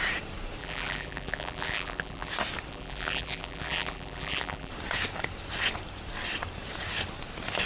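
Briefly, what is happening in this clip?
Grooming brush stroked repeatedly through a cat's fur.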